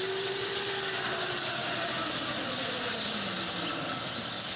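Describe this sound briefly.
Electric-conversion Ford F-150 driving by: a whine from its UQM 135 kW permanent-magnet motor and single-speed planetary gearbox that rises and falls in pitch with speed, over steady tyre noise.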